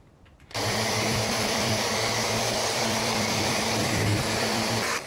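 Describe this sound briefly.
Festool Rotex random-orbital sander running on a lacquered desk top.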